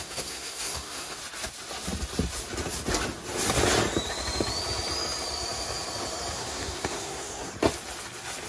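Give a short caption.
Nylon pump sack rustling and crinkling as it is filled and squeezed to inflate a sleeping mat.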